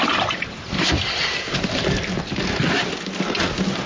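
About three short bursts of splashing, rustling and knocking as a large northern pike is handled in a landing net and lifted out of it.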